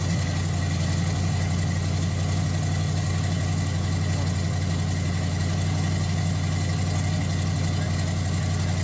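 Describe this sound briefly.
1950 Ford F-1 pickup's engine idling steadily.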